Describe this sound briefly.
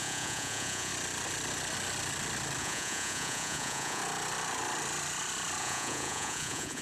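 Cordless reciprocating saw cutting through a car's windshield and roof pillars, over a small engine running steadily throughout.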